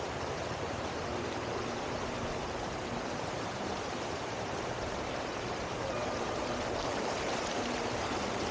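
River water rushing steadily over stones, a continuous hiss and roar that grows a little louder about six and a half seconds in.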